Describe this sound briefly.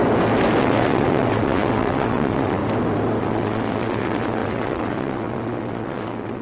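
Motorcycle engine running at a steady cruising speed, with wind rushing over the microphone.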